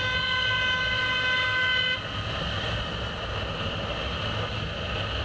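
A vehicle horn sounds one steady tone for about two seconds, over the steady rumble of a Honda Unicorn motorcycle's engine and wind rush while riding in traffic. Everything cuts off suddenly near the end.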